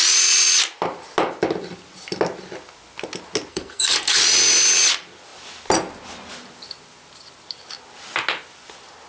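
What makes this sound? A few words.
power drill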